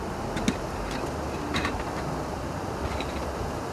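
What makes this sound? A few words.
river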